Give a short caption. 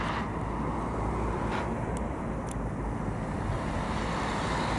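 Road traffic at a junction: bus and car engines running in slow-moving traffic, with a steady low engine hum.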